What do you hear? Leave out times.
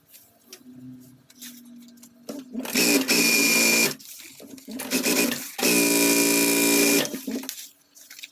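Industrial flatbed sewing machine running in short bursts of stitching through layered bag fabric.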